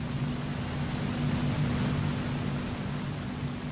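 Room tone of a lecture hall: a steady hiss with a low, even hum, from the microphone and sound system.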